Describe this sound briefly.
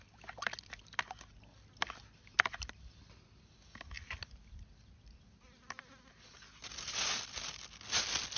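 A metal spoon beating raw eggs in a plastic bowl.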